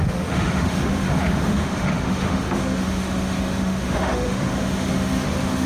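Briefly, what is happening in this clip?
Hidromek HMK230 H4 crawler excavator's diesel engine running steadily with a held drone while it digs and swings loads of soil.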